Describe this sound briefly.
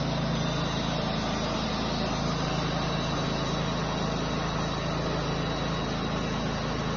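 Portable band sawmill's air-cooled gas engine running steadily while the band blade saws through a walnut log.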